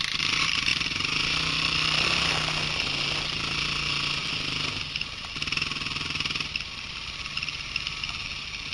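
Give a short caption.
Small dirt bike engine running.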